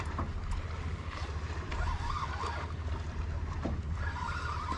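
Water lapping against the hull of a small fishing boat, with wind and a steady low hum underneath.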